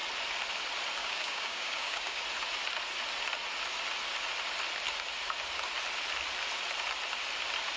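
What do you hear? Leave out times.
Steady rain falling on a car windshield, an even hiss of drops on the glass with scattered single drop ticks.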